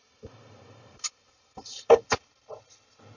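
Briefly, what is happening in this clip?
Steel-tip darts striking a Winmau Blade 5 bristle dartboard.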